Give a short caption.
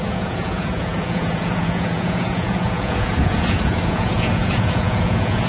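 CNC pipe and sheet cutting machine running.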